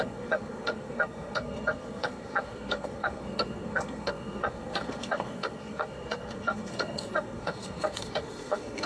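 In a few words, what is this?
turn signal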